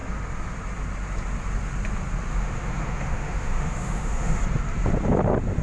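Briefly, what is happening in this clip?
Steady low rumble of a Toyota car driving along a road, heard from inside the cabin, with wind buffeting the microphone.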